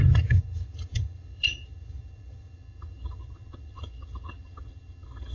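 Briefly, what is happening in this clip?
Small metal parts of a Paslode gas nailer clinking, clicking and knocking as they are handled and fitted back together, with a few louder knocks and quiet gaps between.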